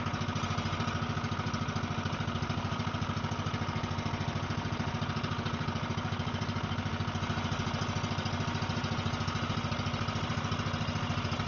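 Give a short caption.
Fishing boat's engine running steadily at an even, unchanging speed, a constant low drone with a thin steady tone above it.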